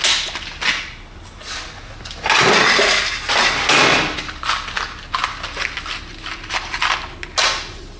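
Rustling and a few knocks and clatters as objects are handled and dropped into an open metal drum. The loudest is a longer rustle about two and a half seconds in and a sharp knock about four seconds in, with smaller clicks after.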